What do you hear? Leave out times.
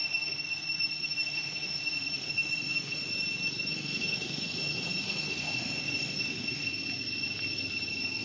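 A steady, high-pitched insect drone holds one unbroken tone throughout, over a low background hum. Three short falling chirps break in.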